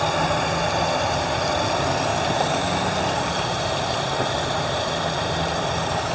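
Steady machine hum with an even hiss, unchanging in level and pitch.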